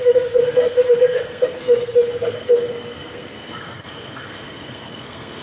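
Barbet (takur tutut) calling: a rapid run of low, evenly repeated notes, about five a second, which stops about two and a half seconds in.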